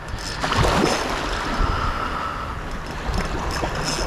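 Shallow seawater sloshing and lapping around the wading angler, with a short louder splash about a second in.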